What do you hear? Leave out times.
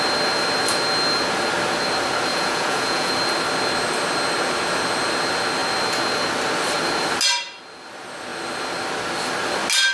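Sharp clacks of an artificial pancake striking a metal frying pan as it is flipped.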